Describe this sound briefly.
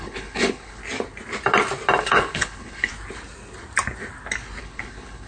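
Biting into and chewing a slice of toast topped with mashed avocado, with short crunches now and then between quieter stretches of chewing.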